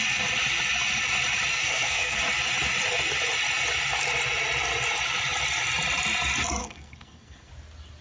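Bathroom sink faucet running a thin stream of water into the basin in a steady splashing hiss, which cuts off suddenly about six and a half seconds in.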